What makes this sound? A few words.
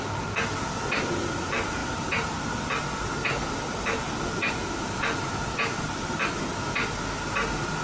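clock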